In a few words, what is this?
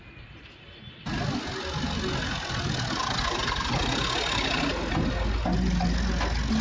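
tractor engine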